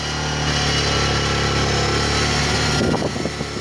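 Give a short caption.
Bajaj Pulsar 150's single-cylinder four-stroke engine, in gear with the rear wheel spinning on the stand.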